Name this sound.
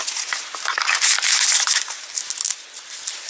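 dog toy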